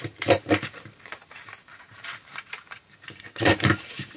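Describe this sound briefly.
Paper being handled, with several separate sharp clicks and crunches of a handheld corner rounder punch cutting the corners of the paper.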